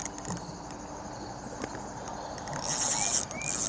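Fishing reel working a hooked bass on a bent rod: scattered clicks, then a high hissing buzz of about half a second some two and a half seconds in, and a weaker one near the end.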